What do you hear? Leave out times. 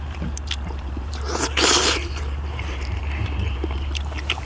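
People eating seafood ramyeon: slurping instant noodles and chewing octopus and shellfish.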